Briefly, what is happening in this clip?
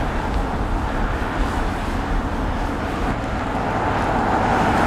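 Volvo S60 Polestar Engineered and its 2.0-litre four-cylinder driving past.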